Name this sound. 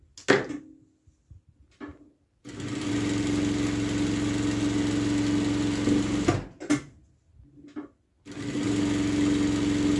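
sewing machine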